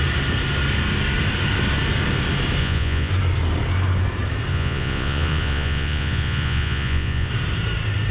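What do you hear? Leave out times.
Polaris Ranger side-by-side engine running while being driven, rising and falling with the throttle.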